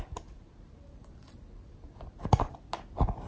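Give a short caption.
Plastic spatula scraping and tapping in a makeup palette, crumbling pressed eyeshadow with small scratchy, crackly strokes.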